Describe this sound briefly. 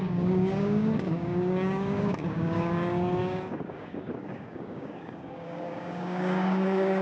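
Hyundai i20 R5 rally cars driven flat out, their turbocharged four-cylinder engines revving up through the gears, the pitch climbing and dropping at each shift, as several cars pass in turn. The sound changes abruptly between passes.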